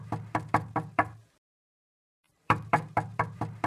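Rapid knocking on a door, about four to five knocks a second, in two runs. The first run stops about one and a half seconds in, and a second run starts a little over a second later.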